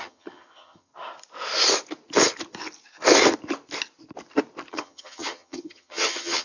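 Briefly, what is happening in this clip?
Close-miked eating of miso vegetable ramen.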